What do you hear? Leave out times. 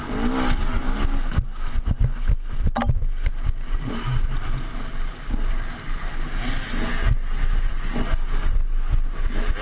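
Dirt bike engine revving up and down repeatedly as the bike rides a rough, muddy trail, heard close up from a camera mounted on the bike, with frequent knocks and rattles from the bumps.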